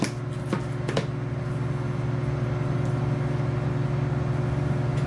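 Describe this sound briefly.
Steel fork mashing avocado in a plastic tub, with many sharp clicks and taps of the fork against the tub, over a steady low hum from a running microwave oven.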